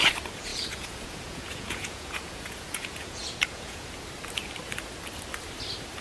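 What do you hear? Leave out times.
A Belgian Malinois chewing food, with scattered crisp crunching clicks.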